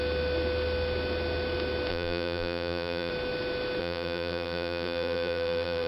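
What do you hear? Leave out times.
Steady electrical hum and whine of the recording, several fixed tones over a faint hiss.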